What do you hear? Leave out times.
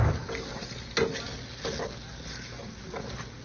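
Marinated beef sizzling in a frying pan while a wooden spatula stirs it, scraping and knocking against the pan.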